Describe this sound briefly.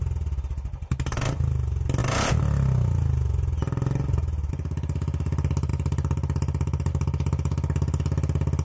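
Royal Enfield Classic 350's single-cylinder engine breathing through a short-bottle 'Chhota Punjab' free-flow silencer.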